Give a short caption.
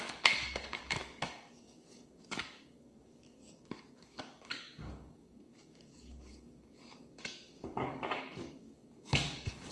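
A tarot deck being shuffled by hand.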